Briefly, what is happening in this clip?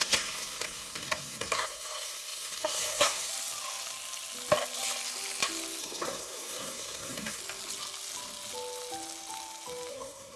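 Chicken breasts sizzling in hot oil in a stainless steel pan while being basted with a metal spoon, with occasional sharp clicks over the steady sizzle.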